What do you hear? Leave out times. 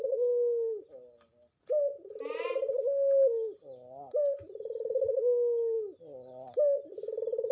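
Barbary dove (puter) cooing over and over.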